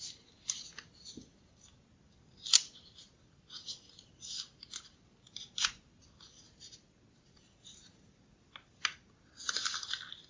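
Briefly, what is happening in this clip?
A sheet of origami paper being folded and creased by hand: irregular crisp rustles and crinkles, with a few sharper snaps of the paper.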